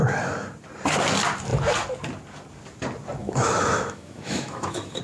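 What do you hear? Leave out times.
A person's heavy, wheezy breathing close to the microphone: several irregular breaths.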